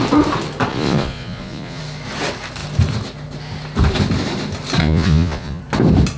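Plasterboard sheet knocking and bumping against the timber wall framing as it is pushed into place by hand: a few dull knocks at the start and about half a second in, then a quieter stretch with a faint steady hum, then a cluster of knocks near the end.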